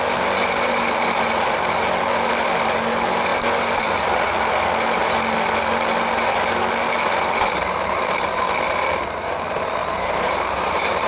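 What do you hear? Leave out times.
Petrol brush cutter running steadily under load as its blade cuts weeds and straw.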